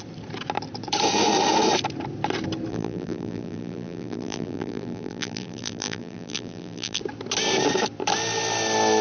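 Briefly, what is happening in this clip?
Makita cordless drill with a 7/64 bit run in several short bursts, drilling holes through a laptop's metal lid, with clicks and scraping between the bursts.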